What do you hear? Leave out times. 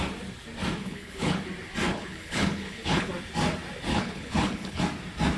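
Three-cylinder steam locomotive LMS Jubilee Class 45690 'Leander' working a train, its exhaust beats quickening and getting louder as it comes closer, over a steady hiss of steam.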